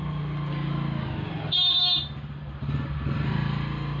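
A motor vehicle engine running steadily in the background, with one short horn toot about two seconds in.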